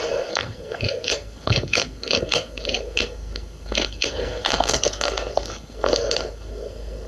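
Handling noise close to the microphone: irregular sharp clicks, taps and rustling, with no speech.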